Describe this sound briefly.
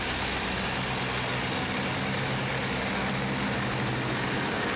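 Boat engine running steadily with a low hum, over a constant rush of churning water.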